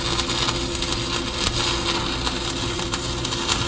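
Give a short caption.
Stick-welding arc crackling steadily on steel pipe.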